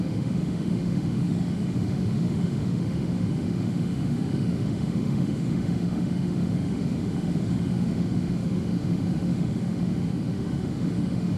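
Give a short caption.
Steady cabin noise inside a Boeing 737-800 in flight: the CFM56 jet engines' even low hum under a rush of airflow, holding the same level throughout.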